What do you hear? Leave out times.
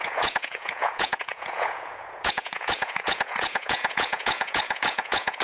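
Suppressed Smith & Wesson M&P 15-22 (.22 LR) firing supersonic rounds in quick succession.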